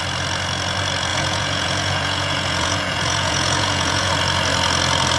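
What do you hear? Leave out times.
Kubota M6040SU tractor's diesel engine running steadily under load while pulling a disc plough through dry soil. It grows louder over the last part as the tractor draws closer.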